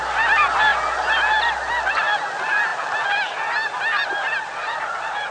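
A large flock of snow geese calling in flight: a dense chorus of many overlapping short, high honks.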